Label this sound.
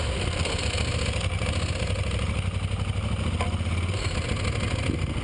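motorcycle engine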